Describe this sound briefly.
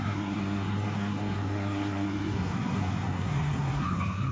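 Classic Ford F-series pickup doing a burnout: the engine is held at high revs with the rear tyres spinning.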